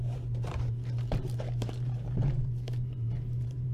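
Cardboard trading-card hobby boxes being shuffled and set down on a table: a few light taps and knocks with a little crinkling, the loudest knock about two and a half seconds in, over a steady low hum.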